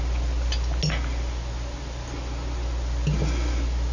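Small plastic clicks as a smart plug's circuit board and housing are pried and handled: one sharp click about a second in, a softer one near the end, and a few faint ticks, over a steady low hum.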